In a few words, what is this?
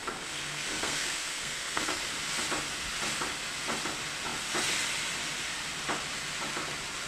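frying food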